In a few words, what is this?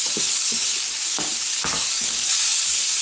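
frying food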